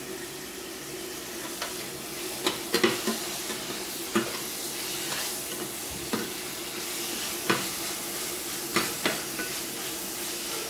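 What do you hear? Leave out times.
Food sizzling in hot oil in a stainless steel frying pan, with a spatula stirring and scraping against the metal in irregular clicks and scrapes.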